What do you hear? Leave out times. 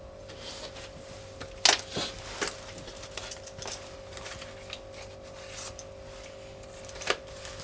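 Scattered sharp clicks and light knocks of small objects being handled.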